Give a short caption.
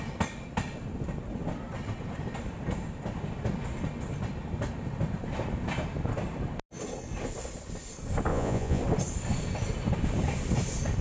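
Express train coaches running at speed, heard from an open coach door: a steady rumble of wheels on rail with scattered clatter over rail joints.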